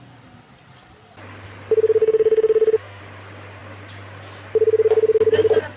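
Phone ringing: two rings of a single fluttering tone, each about a second long, a little under two seconds apart.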